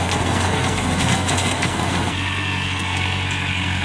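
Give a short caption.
Mahindra Arjun 605 DI tractor's diesel engine running steadily under load as it pulls a rotavator through dry stubble, with the tilling rattle of the rotavator's blades.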